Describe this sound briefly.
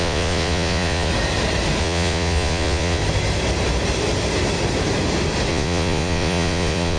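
CSX freight cars (hoppers and boxcars) rolling steadily past at close range, their steel wheels running on the rails with a continuous, even rumble.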